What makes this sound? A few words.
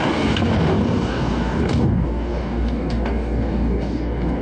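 train door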